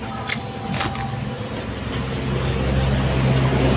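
A motor vehicle engine humming low and steady, growing louder as it approaches, with a few faint clicks.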